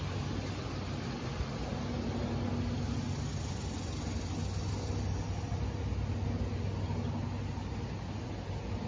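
A steady low mechanical hum under a constant hiss, unchanging throughout.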